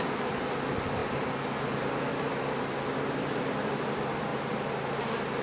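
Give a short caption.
Honey bees from an open hive buzzing in a steady, continuous hum.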